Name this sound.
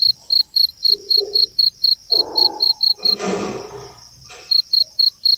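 cricket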